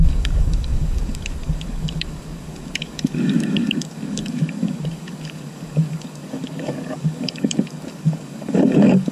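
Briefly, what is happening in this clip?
Muffled underwater sound through a camera's waterproof housing.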